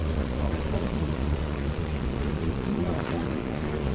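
Steady wind noise rumbling on the microphone, with people talking faintly in the background.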